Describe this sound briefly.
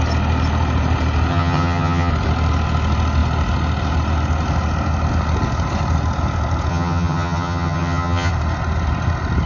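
Farm tractor engine running steadily under load as it drives a rotavator tilling the soil.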